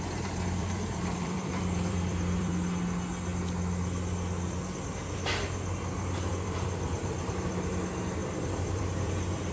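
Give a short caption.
Kubota DC-68G crawler combine harvester running steadily while harvesting paddy.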